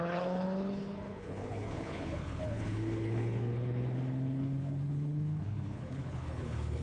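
Modified cars driving slowly past one after another, each engine note rising steadily as the car pulls away. There are three such rising notes: near the start, from about two and a half to five and a half seconds in, and again near the end.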